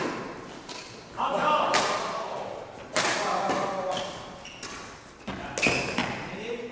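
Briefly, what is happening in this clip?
Badminton rally.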